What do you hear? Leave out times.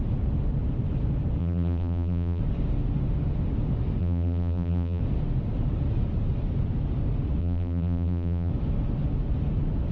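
Inside the cab of a Dodge Ram 1500 with the 5.7-litre Hemi V8 at high autobahn speed: a steady low engine drone under tyre and wind noise, as the truck slowly gains speed.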